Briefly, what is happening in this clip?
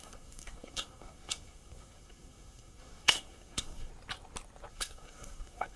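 Close-miked eating sounds: wet chewing and biting of curried meat torn from the bone and eaten by hand, with irregular sharp clicks and crunches and a few louder snaps.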